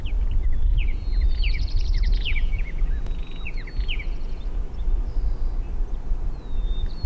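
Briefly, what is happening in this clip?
Small songbirds singing.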